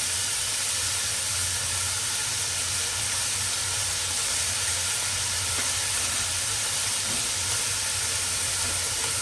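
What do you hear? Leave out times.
Minced pork, garlic and shallots sizzling in a wok while a metal spatula scrapes and clacks against the pan.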